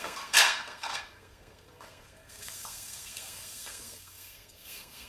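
Kitchen sounds: a loud short hiss under half a second in, then a few light clinks and a steady soft hiss for a few seconds.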